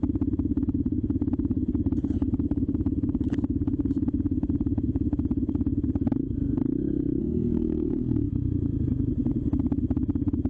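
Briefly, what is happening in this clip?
Trail motorcycle engine running steadily under load up a steep, leaf-covered track.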